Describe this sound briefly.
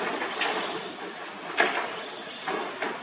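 Steady high-pitched drone of insects, two unbroken buzzing tones, with irregular scratchy rustles and clicks over it.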